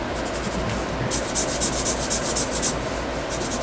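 Felt-tip marker rubbing on paper in quick, repeated back-and-forth strokes as letters are filled in, faint and scratchy, busiest from about a second in.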